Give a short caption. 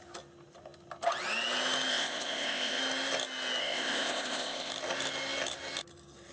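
Electric hand mixer beating cookie batter in a glass bowl. It runs in two bursts, each starting with a rising whine as the motor spins up.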